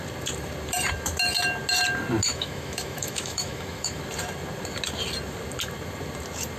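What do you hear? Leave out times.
Cutlery clinking and scraping against a dish of instant noodles during eating.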